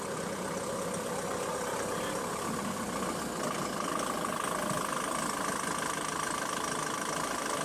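A steady mechanical drone, like an engine or motor running at an even speed.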